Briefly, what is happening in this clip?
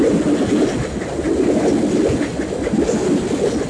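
R62A subway train running over a steel elevated viaduct, heard from beneath: a loud, steady rumble with faint clacks from the wheels on the rails.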